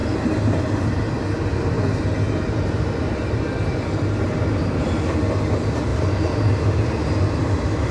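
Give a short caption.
Freight train of double-stacked container well cars rolling past: a steady rumble of steel wheels on rail, with scattered clicks and knocks from the wheels and couplings.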